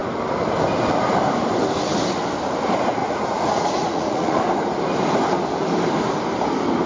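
Kintetsu limited express train passing through the station at speed without stopping: a loud, steady rush of wheel and rail noise as the cars run by close on the near track.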